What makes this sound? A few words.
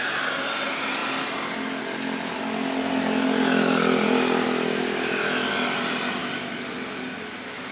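motor vehicle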